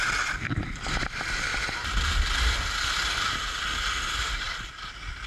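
Skis hissing and scraping over snow during a fast downhill run, a steady rushing noise, with a low rumble about two seconds in.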